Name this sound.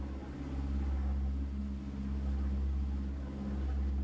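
boat engine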